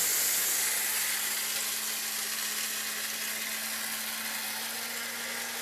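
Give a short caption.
Orpat 1200-watt mixer grinder running steadily, grinding dry rice into flour in its small steel jar. It is running again after its overload cut-out was reset.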